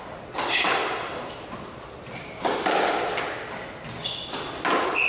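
Squash rally: the ball cracking off the rackets and the court walls every second or so, each hit ringing in the hall. Shoes squeak briefly on the court floor near the end.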